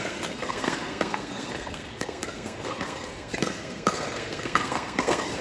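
Sharp pops of pickleball paddles hitting the plastic ball: one loud pop just after the start, then scattered quieter pops.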